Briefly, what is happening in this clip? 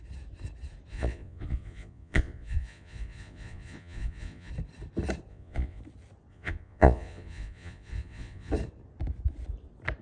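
Wooden rolling pin rolling dough out on a hard polished board, a repeated rasping rumble as it goes back and forth, broken by many sharp knocks of the pin against the board.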